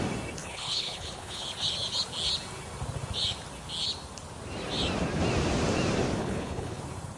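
Floodwater sloshing and rushing around vehicles driving through a flooded road, with wind noise on the microphone; the rushing swells louder about five seconds in. About ten short, high-pitched chirps come at irregular intervals over the first five seconds.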